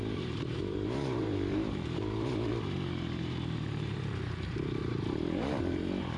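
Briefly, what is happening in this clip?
Pit bike engine at racing speed, revving up hard and dropping back over and over as the rider accelerates out of corners and shuts off for jumps and turns, heard close-up from on board, with rattling from the bike.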